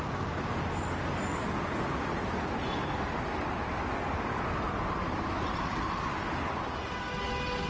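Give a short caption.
Busy city road traffic: a steady noise of cars and motorcycles going by.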